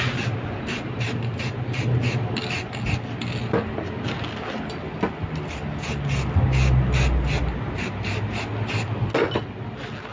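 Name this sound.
spray can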